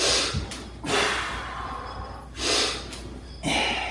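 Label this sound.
breathing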